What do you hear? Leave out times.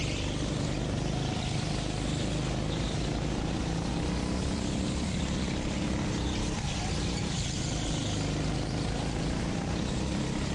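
A 9 hp go-kart engine at race pace, heard on board. Its pitch rises and falls as the kart accelerates and backs off.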